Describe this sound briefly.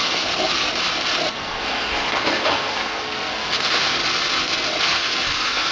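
Lincoln flux-core wire-feed welder laying short beads.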